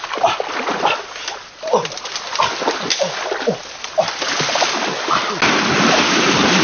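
Legs splashing and wading through a shallow creek, the splashing building up over the second half and loudest near the end. Short hooting animal calls repeat throughout.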